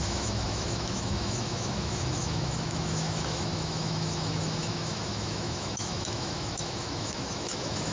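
Insects chirping steadily in a pulsing high trill, over a faint low hum. About six seconds in come four or five sharp clicks as the metal stake and pull hook are handled.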